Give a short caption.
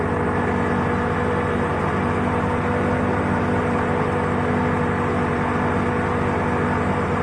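Speedboat engine running steadily at speed while towing a banana boat, with the rush of the churning wake.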